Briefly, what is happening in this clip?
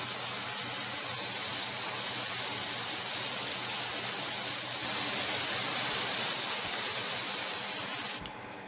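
Airbrush spraying primer: a continuous high hiss of air and atomised paint.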